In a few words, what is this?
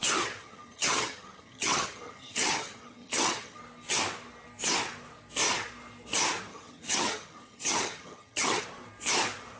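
breathing exercise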